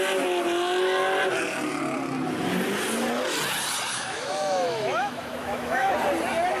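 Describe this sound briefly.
A car doing a street burnout.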